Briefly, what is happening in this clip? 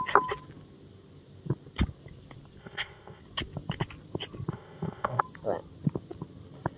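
A metal spoon scraping the flesh of unripe green Siamese bananas into thin shavings.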